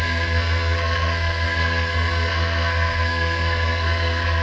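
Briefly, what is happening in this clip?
Radical sports racing car's engine, heard from the onboard camera, running at low revs of about 3,000 to 4,000 rpm in third gear as the car rolls slowly down pit lane.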